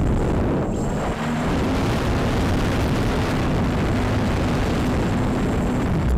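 Brushless motors and propellers of a converted Syma X8C quadcopter, heard from its onboard camera: a loud, steady drone of motors and props with wind rush on the microphone. Near the end the sound drops suddenly and the motor pitch slides, as the motors cut out; the owner believes the WiFi camera was jamming the receiver and making the motors start and stop.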